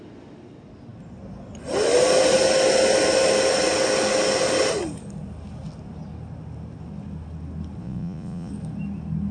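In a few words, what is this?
bubble gun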